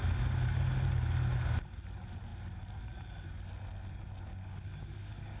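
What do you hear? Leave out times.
Snowmobile engine running while riding through deep powder, a steady drone whose pitch shifts slowly with the throttle.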